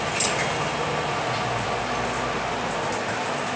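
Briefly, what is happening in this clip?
Inside a moving Scania K320UB city bus: the steady drone of its engine and tyre noise, with frequent light clinks and rattles from the body's fittings throughout.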